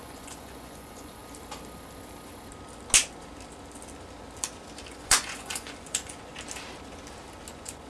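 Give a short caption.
African grey parrot chewing and tearing at a white shredded scrap with its beak: scattered sharp crunches and clicks.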